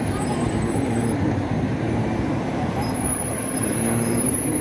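Large city bus running close by amid street traffic, a steady heavy rumble.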